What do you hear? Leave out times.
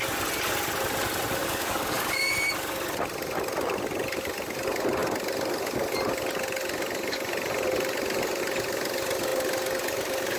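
Farm tractor's diesel engine running steadily under load while pulling a spring-tine cultivator through soil.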